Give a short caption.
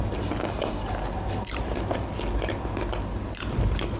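Close-up chewing of a steamed manti dumpling: soft mouth clicks and smacks.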